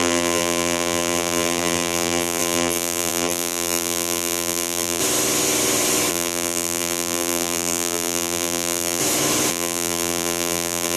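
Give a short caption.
Compressed-air paint spray gun hissing steadily as it sprays paint onto an alloy wheel, over a steady machine hum.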